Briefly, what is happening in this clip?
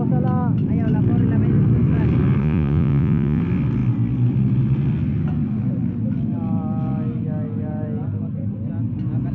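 Racing motorbike engines revving and passing, their pitch rising and falling several times, over the talk and shouts of a crowd of spectators.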